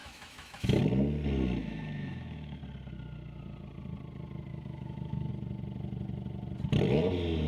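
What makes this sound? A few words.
car engine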